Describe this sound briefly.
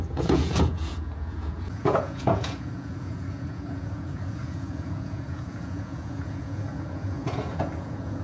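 Lidded plastic food-storage containers being handled while cucumbers are packed into them.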